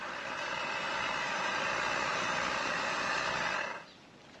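Pot of water on a small brass camping stove coming to the boil, a loud steady rushing noise that cuts off suddenly about four seconds in.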